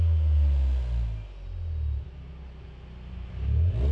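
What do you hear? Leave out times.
Toyota GR Yaris RZ's 1.6-litre turbocharged three-cylinder engine revved repeatedly with the car stationary, heard through a BLITZ Nur-Spec Custom Edition all-stainless aftermarket exhaust.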